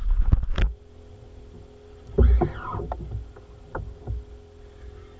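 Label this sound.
camera handling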